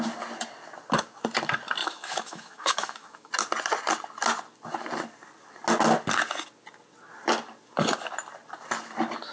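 Handling noise close to the microphone: a string of irregular knocks, taps and rustles as a phone in its case is picked up and moved about, the sharpest knocks coming about halfway through.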